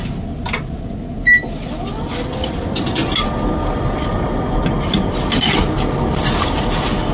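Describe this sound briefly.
Kitchen handling sounds: scattered clinks and knocks of a frying pan and metal steamer basket being set on an induction hob.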